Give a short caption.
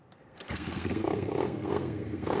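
Dirt bike engine running loud with a rough, pulsing note.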